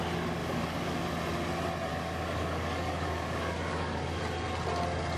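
Fendt Vario 924 TMS tractor's six-cylinder diesel engine running steadily under load as it passes close by, pulling a slurry tanker with its injector working in the soil. A loud, steady low hum under a rough haze of noise.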